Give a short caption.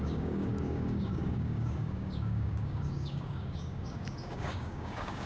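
Small birds chirping in short calls.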